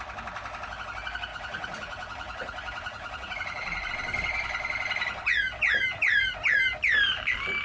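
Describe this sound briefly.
Malinois (Waterslager) canaries singing.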